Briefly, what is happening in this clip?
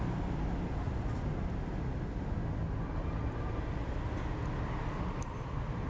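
Street traffic passing close by: a steady rumble of road noise.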